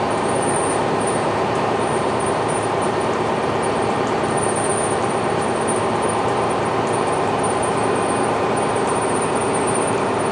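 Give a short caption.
Cabin noise inside a MAN NL323F A22 single-deck city bus cruising at a very low, steady speed: the diesel engine hums evenly under a steady wash of tyre and road noise.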